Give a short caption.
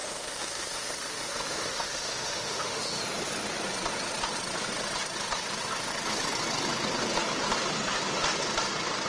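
Heritage diesel locomotive hauling a passenger train past at close range, its engine running under power. A high whine climbs steadily in pitch as the train goes by, and a few regular clicks of wheels over rail joints come in the first part. The sound grows louder as it passes.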